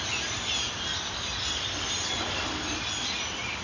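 Many faint, short bird chirps scattered throughout, from a flock of unseen birds, over a steady low background hum.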